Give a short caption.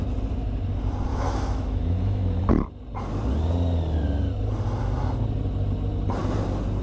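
Motorcycle engine running under heavy wind rumble on the microphone.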